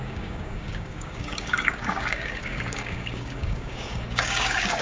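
Water poured from a ceramic mug into a stainless-steel saucepan, trickling and splashing on the metal. The loudest part is a fresh cupful poured in near the end.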